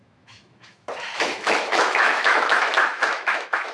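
Audience applauding after a talk. A couple of scattered claps come first, then full applause breaks out about a second in.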